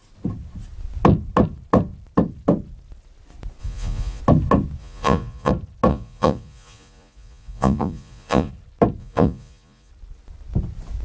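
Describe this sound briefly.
Hammer blows on the timber of a log hut: bursts of several sharp, quick strikes with short pauses between bursts.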